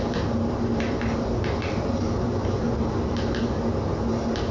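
Fire TV remote buttons being pressed to step through menus: about a dozen small, faint clicks, mostly in quick pairs, with a steady low hum behind them.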